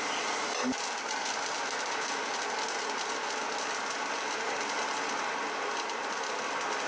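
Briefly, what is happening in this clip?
Moong dal dosa batter sizzling steadily on a hot nonstick tawa.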